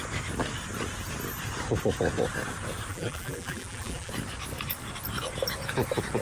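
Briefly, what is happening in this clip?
French bulldog puppies giving short growls and yaps as they play over a sandal.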